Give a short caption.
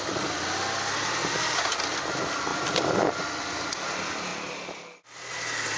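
Kawasaki W650's air-cooled parallel-twin engine running under way, its pitch rising and falling as it revs through the gears, over a steady hiss.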